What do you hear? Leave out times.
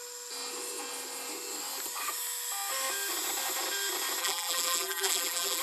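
LPKF ProtoMat 91S circuit-board milling machine running: its high-speed spindle, set to 30,000 RPM, whines steadily as a 0.5 mm two-flute carbide bit cuts the copper.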